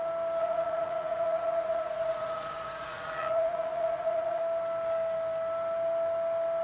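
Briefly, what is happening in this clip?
Electric wood planing machine running with a steady high-pitched whine as a cricket bat blade is passed over its cutter.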